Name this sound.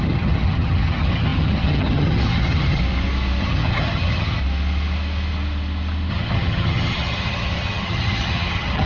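excavator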